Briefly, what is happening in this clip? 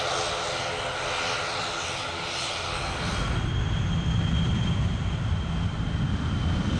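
Boeing 737 jet engines at takeoff power as the airliner climbs away: a steady jet noise carrying a whine of fan tones.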